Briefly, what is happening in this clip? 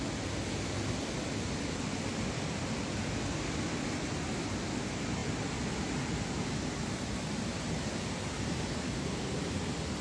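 Water from an overflowing dam pouring over its spillway: a steady, loud rush of falling water.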